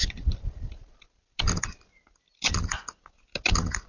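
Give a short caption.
Cudeman 145-L bushcraft knife shaving a point onto a wooden stick.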